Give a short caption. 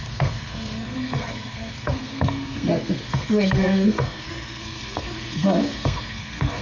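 Green onions sizzling as they fry in sesame oil with minced garlic in a nonstick skillet, stirred with a spatula that taps and scrapes against the pan many times. Short squeaky sounds come and go among the taps.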